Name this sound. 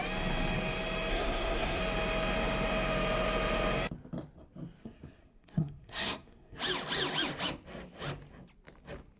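cordless drill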